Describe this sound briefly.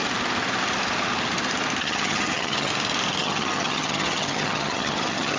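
Heavy surf breaking on a beach as a steady rush of waves, with a fishing boat's engine running under it and a few short knocks.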